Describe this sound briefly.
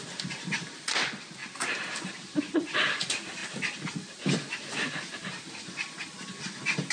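Papillon puppy panting, with scattered sharp knocks and bumps.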